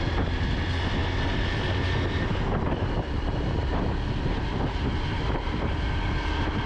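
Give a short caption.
Motorcycle engine running steadily while riding, with wind noise on the microphone.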